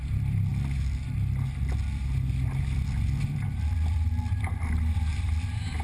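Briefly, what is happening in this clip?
Personal watercraft engine running steadily at low speed.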